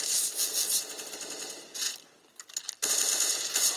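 Rapid automatic gunfire from a first-person shooter game, played through the Asus ROG Strix G15 laptop's built-in speakers. A burst of about a second, a few single shots, then a second burst about three seconds in.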